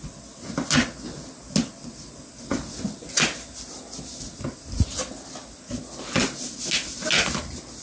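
Scattered light taps and knocks, a handful of them sharper and louder, from small puppies scrambling about on a play mat and in and out of fabric dog beds.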